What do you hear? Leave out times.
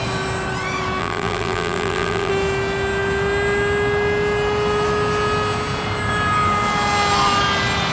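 Electric RC flying wing in flight: its 2204 2200kv brushless motor and 6x3 propeller give a steady high-pitched buzz whose pitch drifts slightly with throttle.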